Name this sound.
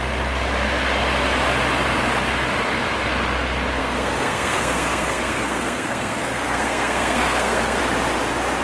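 turboprop aircraft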